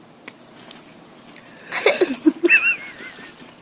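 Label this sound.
baby squeal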